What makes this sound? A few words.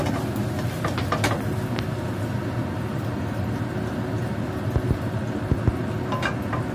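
cooking utensils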